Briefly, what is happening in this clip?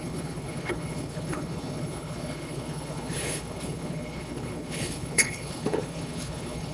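Sharp metallic clanks and clinks of tools and parts striking metal.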